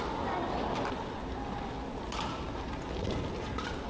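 Badminton rackets striking the shuttlecock: three sharp cracks, a second or more apart, over a steady hall ambience.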